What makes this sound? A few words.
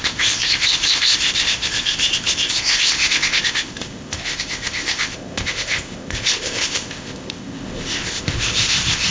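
ink pad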